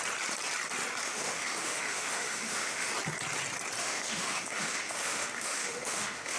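Audience applauding, the clapping falling into a steady rhythm of about two to three claps a second near the end.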